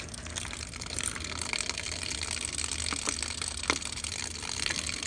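Water running and trickling out from under the pried-loose cap of a Jandy Neverlube pool diverter valve: a steady splashing hiss with scattered drips as the valve body drains.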